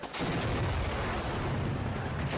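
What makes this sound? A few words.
gunfire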